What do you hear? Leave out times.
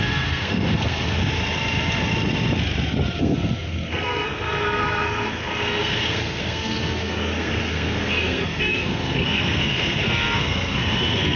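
Ride on a motor scooter: steady rumble of the engine and wind on the microphone.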